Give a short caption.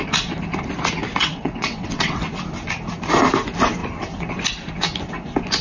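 Close-miked eating sounds.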